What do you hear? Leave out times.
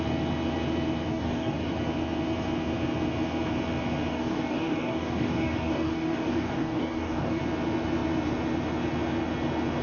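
Boeing 737-800 cabin noise heard from inside the cabin: the CFM56-7B turbofan engines running steadily under climb power shortly after takeoff, a constant rush of airflow with several steady whining engine tones.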